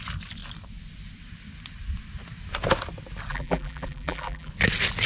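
Liquid poured over raw chicken hearts in a metal pan, then a hand squishing and mixing the wet hearts with short squelching clicks. Near the end, a fast run of loud rhythmic scraping strokes, about four or five a second.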